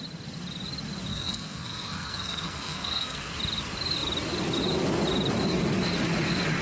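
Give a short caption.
Crickets chirping.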